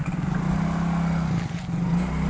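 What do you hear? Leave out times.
Small motor scooter engine running just after being started, at low speed. Its pitch rises and falls repeatedly with small throttle changes as the scooter is moved off.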